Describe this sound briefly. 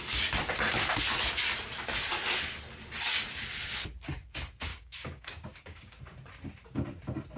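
Large-breed puppy moving about on tatami mats: dense scuffling and scrabbling of paws and body.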